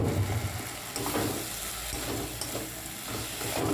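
Metal spatula stirring fried potato cubes through spice paste in a kadai, over a steady sizzle, with a few scraping strokes against the pan. The sharpest stroke comes about a quarter second in. The potatoes are being sautéed in the masala.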